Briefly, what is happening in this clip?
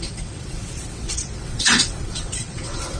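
Short, quiet crackles and taps of clear adhesive tape being pulled from a desk dispenser and pressed onto a template on a motorcycle helmet's shell.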